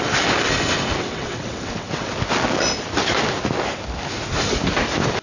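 Handling noise as the mash pot is covered and insulated: rustling with a few knocks.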